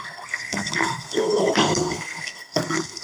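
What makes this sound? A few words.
ladle and wok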